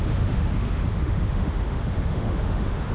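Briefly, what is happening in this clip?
Wind rumbling over the microphone of an action camera on the roof of a moving car, a steady low noise with the car's road and tyre noise underneath.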